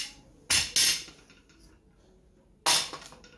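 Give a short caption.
Steel F-style bar clamps being released and pulled off a stack of plywood strips: a run of sharp metallic clatters and knocks.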